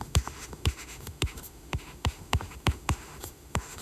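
Stylus tapping and clicking on a tablet's glass screen while writing numbers by hand. It makes a series of irregular light ticks, a few per second.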